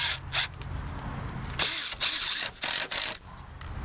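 A power drill driving a long screw into a 2x4 in short trigger bursts: two brief runs at the start, then four longer runs from about two seconds in, the last ones the loudest.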